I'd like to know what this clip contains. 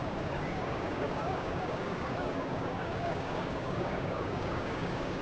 Summer beach sounds 1
Field recording of crowded beach in Bournemouth. Summer 2021 Children playing in waves. Jet skis in distance. From the West Cliff, Bournemouth. Recorded with hand-held Rode Videomicro and Zoom H4n Pro.
ambiance, Beach, children, cliff-top, field-recording, voices